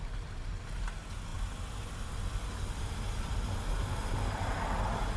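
A car driving, its engine and tyre noise a steady low rumble, with a hiss that swells from about three and a half seconds in.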